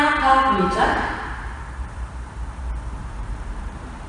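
A woman's voice speaking for about the first second, then room tone with a steady low hum.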